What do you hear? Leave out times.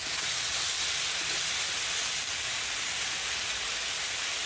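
Vegetables sizzling in a hot carbon-steel wok over a wood fire.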